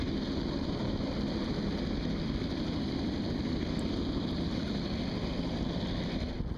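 Small outboard motor of a motorized canoe running steadily under way, with water and wind noise; the sound dips briefly near the end.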